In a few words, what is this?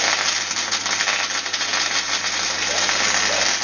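welder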